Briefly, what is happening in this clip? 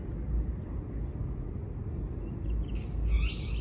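Birds calling over a steady low rumble of outdoor background noise.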